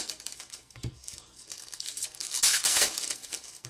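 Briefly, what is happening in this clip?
Foil trading-card pack being torn open and crinkled by hand, with light clicking and handling of the cards.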